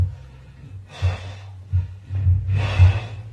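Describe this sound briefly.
A man breathing hard while pressing dumbbells.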